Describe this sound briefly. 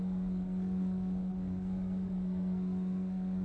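Motorboat engine running at a steady cruise, one constant droning note, with the low rush of water and wind under way.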